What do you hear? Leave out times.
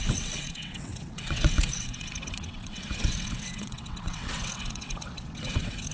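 Spinning reel being cranked under load while a hooked bass is played in.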